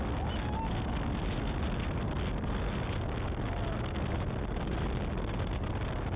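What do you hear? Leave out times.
Side-by-side UTV driving on a dirt track: steady engine and driving noise mixed with heavy wind buffeting on the microphone.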